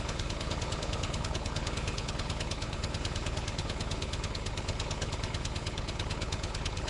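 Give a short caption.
MTD four-stroke engine on a Lawnflite rotary lawnmower running steadily after a pull start. Its throttle is not working: the cable moves at the handle lever but not at the engine end.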